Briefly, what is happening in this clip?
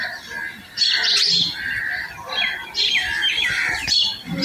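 Birds chirping and twittering: a busy run of short, high calls with quick pitch slides, repeated again and again, louder in places. The calls are too high for the low coo of a pigeon.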